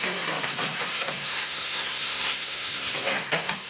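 Squid rings and halved cherry tomatoes sizzling in a copper frying pan over a gas flame, a steady hiss that swells in the middle. The tomatoes have just gone in, after the cooking water has dried off.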